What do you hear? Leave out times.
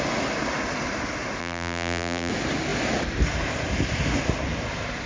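Sea surf breaking and washing up on a beach, with wind gusting on the microphone.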